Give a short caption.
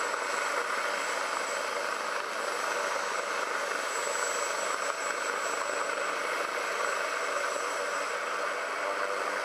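Air ambulance helicopter running, its rotor and turbine engine making a steady loud noise.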